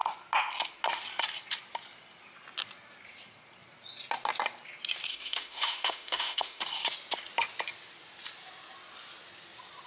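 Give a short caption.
Wooden pestle pounding red chilies and garlic in a wooden mortar: runs of quick, sharp knocks with short pauses between.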